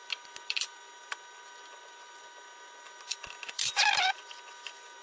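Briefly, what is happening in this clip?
Small clicks and taps from metal hydraulic hose fittings and plastic caps being handled on a wooden workbench.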